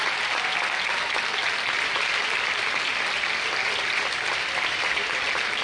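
Large stadium crowd applauding: a dense, steady clatter of clapping from the stands.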